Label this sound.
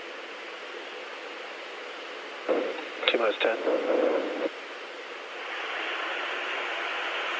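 radio channel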